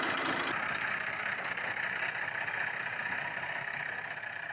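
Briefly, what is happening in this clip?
Massey Ferguson 7250 DI tractor's three-cylinder diesel engine running steadily.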